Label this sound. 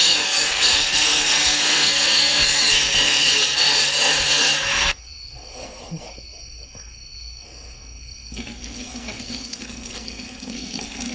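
power tools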